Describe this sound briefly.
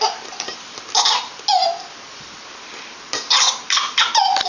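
Six-month-old baby laughing in about five short bouts of giggles, with quiet gaps between them.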